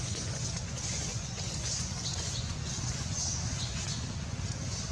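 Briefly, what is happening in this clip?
Outdoor ambience: a steady low rumble, with faint short high-pitched chirps now and then.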